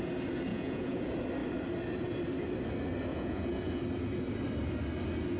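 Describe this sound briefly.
Union Pacific double-stack intermodal train's loaded container well cars rolling past: a steady, unbroken rumble and rattle of steel wheels on rail, with a faint held tone running over it.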